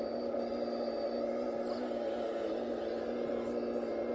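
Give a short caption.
Radio-controlled Kobelco model excavator running with a steady, even whine from its drive, while its bucket digs into soil.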